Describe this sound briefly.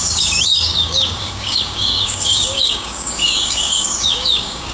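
Small songbirds chirping and singing in a dense, overlapping chorus of short high calls and trills.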